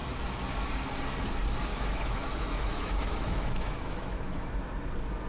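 A car driving, heard from inside the cabin: steady engine and road noise with a strong low rumble.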